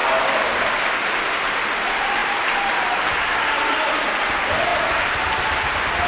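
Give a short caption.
Large concert-hall audience applauding steadily.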